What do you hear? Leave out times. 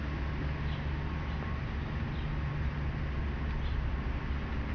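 Steady low mechanical hum with a few faint steady tones above it, over the noise of a city street.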